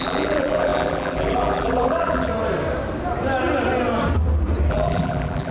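Players calling and shouting to each other during an indoor five-a-side football game, with thuds of the ball being kicked.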